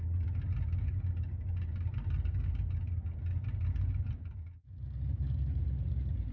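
A 1942 Ford pickup's flathead engine runs steadily, with a low, fast, even exhaust pulse. The sound drops out for an instant just under four and a half seconds in, then the engine is heard running the same way again.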